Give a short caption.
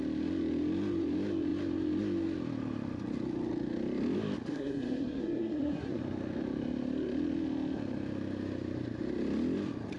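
KTM 500 XC-W dirt bike's single-cylinder four-stroke engine running under way, its pitch rising and falling with the throttle.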